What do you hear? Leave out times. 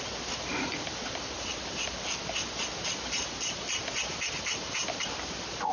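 Yaqi Katana safety razor with a Bic double-edge blade scraping through stubble against the grain.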